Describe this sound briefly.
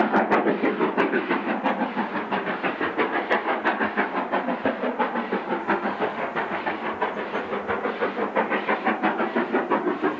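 Steam locomotive working hard as it hauls a train, its exhaust beating in a fast, even rhythm.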